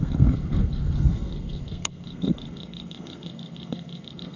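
A calling animal's high, rapid pulsing trill, about eight pulses a second, keeps going steadily over a low hum, with one sharp click about two seconds in.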